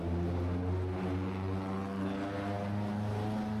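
A motor vehicle's engine running loud and close, its pitch rising slowly as it accelerates.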